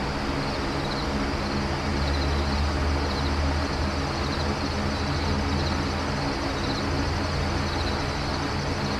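Ambient soundscape: a steady low rumble and hiss, with a short high chirp like a cricket repeating about every second and a half.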